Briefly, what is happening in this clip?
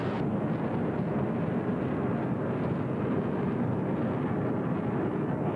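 IAI Kfir delta-wing fighter jets flying over, a loud steady jet rumble.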